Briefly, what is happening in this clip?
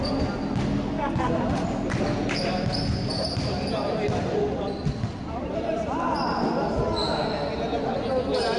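A basketball being dribbled and bouncing on a hard indoor court, with players' voices and calls echoing in a large hall.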